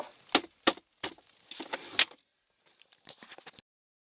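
Hard plastic dashboard trim being handled by hand: several sharp clicks and knocks over the first two seconds or so, a few lighter clicks near the end, then the sound cuts off.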